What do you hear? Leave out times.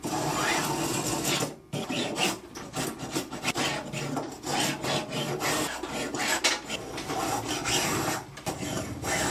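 Hand spokeshave cutting along a wenge and maple guitar neck in repeated rasping strokes, with short pauses between runs of strokes. Wenge tends to splinter and the maple is dicey under the blade, which makes the work frustrating.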